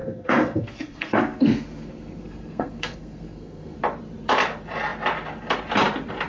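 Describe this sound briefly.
Clatter and knocks of a kitchen wall cabinet's parts being handled and fitted into place.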